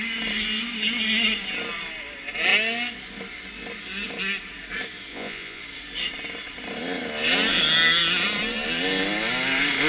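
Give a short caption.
KTM 85 two-stroke motocross bike engine, heard from the rider's helmet.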